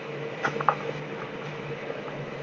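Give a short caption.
Computer mouse clicking.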